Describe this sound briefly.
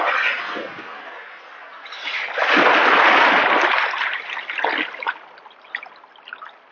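An American black bear splashing in a shallow creek. There are four bursts of splashing.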